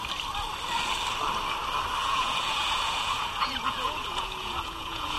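Busy beach ambience: a steady wash of distant chatter from many bathers, with small waves lapping and splashing at the shoreline. One voice stands out briefly about three and a half seconds in.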